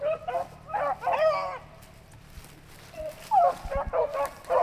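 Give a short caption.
A pack of beagles baying on a rabbit chase.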